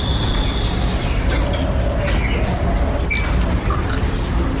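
Birds calling in the background, with a held high whistling note at the start, short chirps about three seconds in and soft cooing, over the small clicks and smacks of people eating rice by hand.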